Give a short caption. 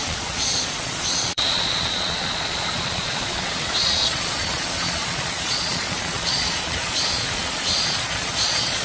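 Stream water flowing in a steady rush.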